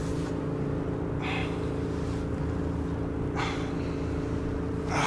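Boat motor running steadily with a low, even hum. Three short rushes of noise break over it about every two seconds, the last the loudest.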